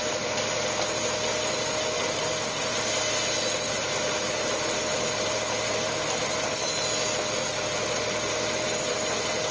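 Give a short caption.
Large band sawmill running steadily as its blade cuts lengthwise through a big trembesi log, a constant machine hum with a steady high tone and no change in pace.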